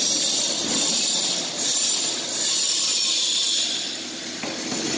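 Metalworking workshop noise: a loud high hiss from power tools that swells and fades about once a second over a low steady hum, easing off near the end.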